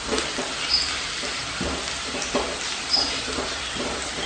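Chopped garlic sizzling in a little hot oil in a non-stick kadhai, with light scrapes of a silicone spatula stirring it.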